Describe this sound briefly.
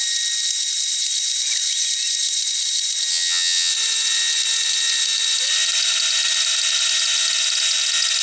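Sped-up sound of a Mr. Coffee Iced Tea Maker brewing: the heater sputters and hisses as it pushes hot water over the tea.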